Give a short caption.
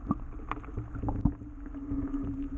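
A GoPro Hero 4 Session's microphone plunging into a pond.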